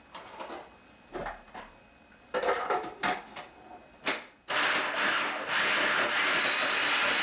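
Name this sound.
food processor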